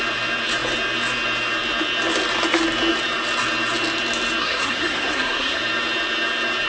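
Kuvings NSF commercial cold-press masticating slow juicer running under load as it crushes kale, a steady motor hum with a high whine. It cuts off suddenly near the end.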